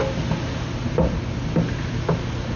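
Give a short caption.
Metal cooking utensil lightly tapping and scraping against a cooking pot, about a dozen irregular clicks and taps, over a steady low hum.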